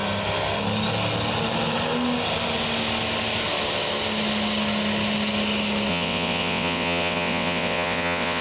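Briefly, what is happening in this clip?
Turbocharged diesel engine of a John Deere pulling tractor running at full power while hauling the weight sled.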